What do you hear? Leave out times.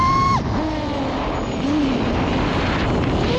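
FPV quadcopter's brushless motors and propellers whining in flight, with wind rush, heard from its on-board camera.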